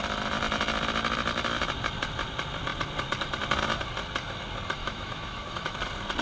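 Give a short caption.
Dirt bike engine heard from on the bike, running continuously under load over rough ground, its revs rising and falling with the throttle.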